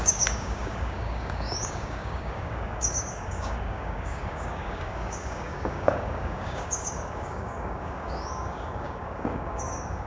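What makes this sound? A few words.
bird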